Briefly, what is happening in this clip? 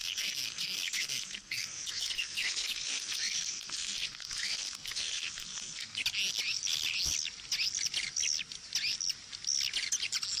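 Recorded swiftlet calls: a dense, unbroken chorus of many rapid, overlapping chirps and twitters at a steady level. This is the outside lure call used in swiftlet bird-nest farming to draw swiftlets to a nest house.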